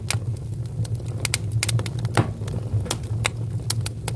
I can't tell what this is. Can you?
The fire is burning brightly... the wood is popping, the sparks a-twinkling, and thankfully my field-recorder isn't melting... yet. :D This recording is of a fire in a woodstove uh... yeah... not much else to say about fire - it's hot stuff!